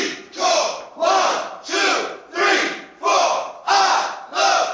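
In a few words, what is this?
crowd shouting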